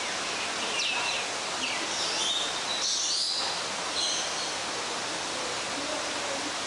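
Birds chirping and calling, short high chirps and a few quick rising and falling whistles, over a steady rushing noise that starts abruptly a moment in.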